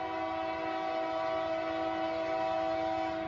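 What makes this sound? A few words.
train horn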